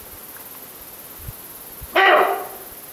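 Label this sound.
sika deer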